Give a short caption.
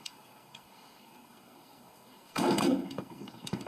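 Light clicks and taps of a pick and small shims against a Kohler engine flywheel and a metal workbench.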